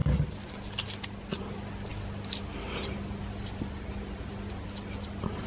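Cardboard pieces being handled and pressed together on a tabletop: one sharp knock about a third of half a second in, then light rustles and small taps of cardboard, over a steady low hum.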